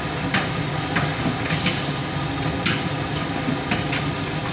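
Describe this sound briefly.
Miele PT 5136 tumble dryer running in its drying phase: a steady hum from the turning drum and motor, with irregular light clicks and knocks.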